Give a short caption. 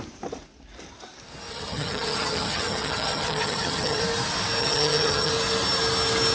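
Pond vacuum running, its wand sucking sludge and water off the pond floor through a hose.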